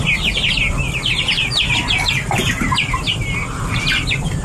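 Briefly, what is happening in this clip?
A flock of young chickens peeping and cheeping nonstop in a high pitch as they crowd around a hand holding out food.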